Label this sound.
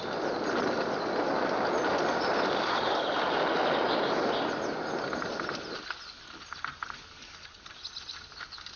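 mountain bike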